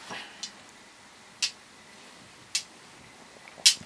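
A hand rummaging briefly in a bag of glass marbles, then three sharp clicks of marbles knocking together, about a second apart, the last the loudest.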